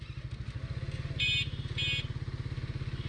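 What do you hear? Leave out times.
Motorcycle engine running steadily at low revs over a rough dirt road.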